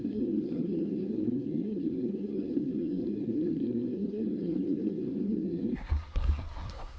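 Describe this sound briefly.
Muffled underwater sound of a swimming pool picked up by a submerged GoPro action camera: a low, steady water rumble with the higher sounds cut away.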